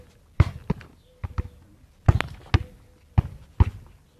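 A football being struck and bouncing in a game: about ten sharp thuds at uneven intervals.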